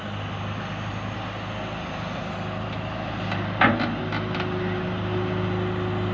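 John Deere excavator's diesel engine running steadily as it digs a pit, with a single sharp knock about three and a half seconds in and a steady higher tone joining the engine sound just after.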